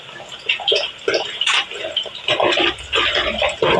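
Shredded tuna frying in hot oil in a wok, with irregular crackling and popping of spattering oil. The fish went in without its sago-flour coating.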